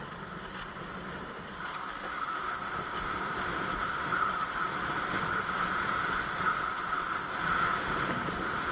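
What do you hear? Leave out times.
Fanatic Ultra Cat windsurf longboard sailing over the water.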